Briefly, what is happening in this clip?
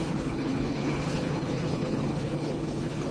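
Sawmill's power unit running steadily, driving the spinning circular saw blade with a constant low drone and no cut under way.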